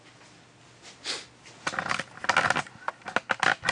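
A quick run of sharp clicks and clatters in two dense bursts, starting about two seconds in.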